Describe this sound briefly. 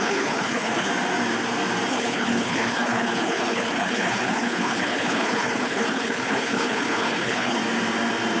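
Bissell Lift-Off Revolution Pet upright bagless vacuum cleaner running on carpet, its motor and brush roll making a steady, unbroken whir with a constant hum. The brush roll turns on newly fitted bearings.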